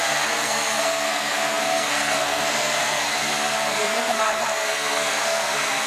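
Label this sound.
drone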